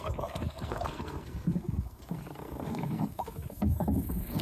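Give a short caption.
Double-bladed kayak paddle dipping into the river stroke after stroke: irregular splashing and dripping water with a few sharper, louder thuds.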